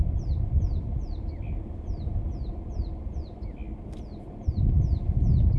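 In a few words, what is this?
bird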